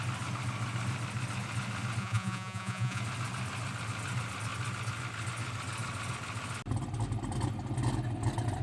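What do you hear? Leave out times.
Blueprint Engines 7.0-litre stroked LS3 V8 with fuel injection idling steadily, heard first at the engine bay.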